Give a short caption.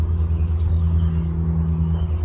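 Birds chirping over a steady low hum.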